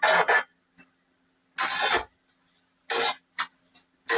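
Metal ladle scraping and stirring chopped coconut, cashews, almonds and raisins around a steel kadhai as they roast in a little leftover oil. The scrapes come in short separate strokes, three quick ones near the start, then single strokes about a second apart.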